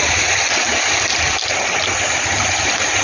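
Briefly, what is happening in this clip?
Wind buffeting the microphone over the wash of calm sea water at the shore, steady throughout.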